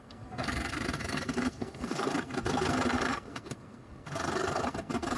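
A blade sawing back and forth through a hollow plastic pen barrel, giving a rasping scrape in two long stretches with a short pause between.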